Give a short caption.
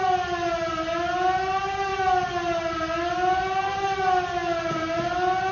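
Firehouse station siren sounding for a call, a loud steady wail whose pitch rises and falls in an even, regular wave.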